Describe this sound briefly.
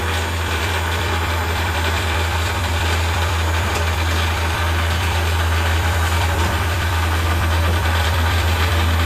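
A few clicks and knocks.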